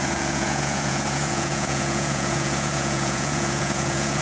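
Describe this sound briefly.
Powerscreen Chieftain 2100 tracked screening plant running under load: its Deutz diesel engine drones steadily together with the shaking screen and running conveyors.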